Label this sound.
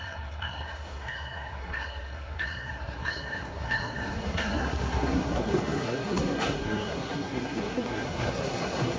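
freight train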